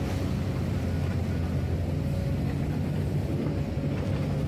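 Komatsu PC300 hydraulic excavator's diesel engine running under load as it digs its bucket into a coal pile: a steady, low, even rumble.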